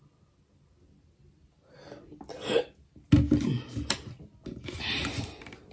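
Close-miked handling noise: a few knocks and clicks from about one and a half seconds in, then a breathy rustle, as a plastic maple syrup jug is capped and moved after pouring.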